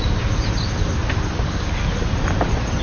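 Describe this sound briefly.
Birds singing in the trees in short, repeated high chirping phrases and trills, over a steady low outdoor rumble.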